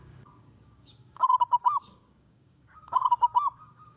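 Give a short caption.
Zebra dove (perkutut) singing.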